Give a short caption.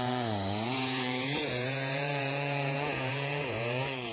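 Stihl two-stroke chainsaw cutting into a tree trunk, its engine pitch rising and sagging as the chain bites into the wood.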